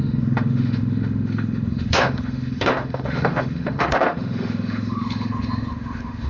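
Sharp hammer strikes on metal, about six of them in quick irregular succession from one and a half to four seconds in, over a steady low hum.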